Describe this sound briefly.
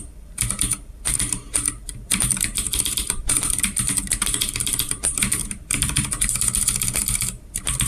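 Computer keyboard typing: quick runs of key clicks with a few short pauses in between.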